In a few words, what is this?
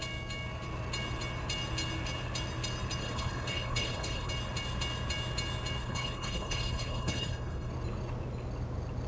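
train bell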